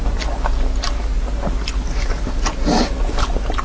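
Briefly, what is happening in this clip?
A person biting and chewing soft thin-skinned steamed buns, with many short wet mouth smacks and clicks. A steady low hum runs underneath.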